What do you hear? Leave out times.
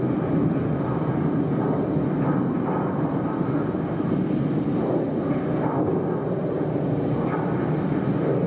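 Steady, dense roaring noise from the soundtrack of a volcano-themed video art installation, played over speakers in the projection room.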